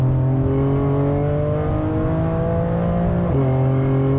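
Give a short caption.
Porsche 911 Turbo S twin-turbo flat-six heard from inside the cabin, pulling hard up a hill climb. Its note climbs steadily and falls back sharply several times as the car accelerates and changes speed.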